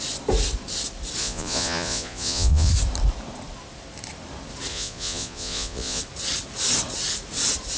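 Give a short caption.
Foam brush rubbing back and forth over wet watercolour paper.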